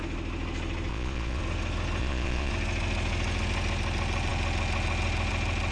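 A John Deere 4020's six-cylinder diesel engine idling steadily, with a ticking that the owner notices and cannot place.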